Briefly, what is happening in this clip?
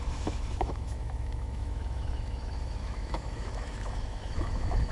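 Low wind rumble on the microphone and water against a canoe hull.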